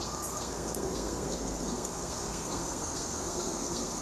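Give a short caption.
Outdoor insect chorus.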